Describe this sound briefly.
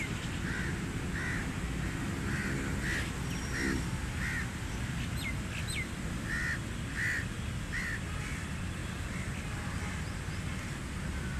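Crows cawing again and again in short runs of calls, over a steady low rumble.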